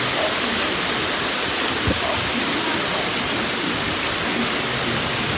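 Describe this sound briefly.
Fountain water spilling over the rim of a wide stone disc into its basin: a steady rushing splash.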